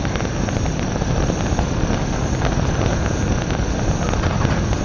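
SOTO ST-330 gas stove burner running while a small electric fan blows on its flame: a steady low rumble of burning gas and moving air, with faint scattered ticks.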